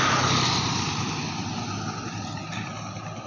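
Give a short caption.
A motor vehicle passing on the road.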